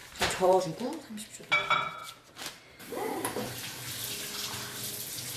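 A few short voice sounds, then a kitchen tap running steadily from about halfway through.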